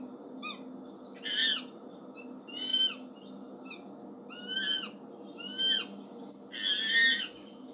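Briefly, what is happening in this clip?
Many small birds chirping and twittering together over a steady low hum.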